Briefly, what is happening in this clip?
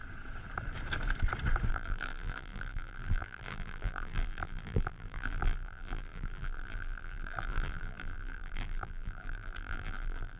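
Mountain bike riding fast down a rough dirt and stone trail: tyres running over the ground, with constant rattling and knocks from the bike, and wind on the microphone.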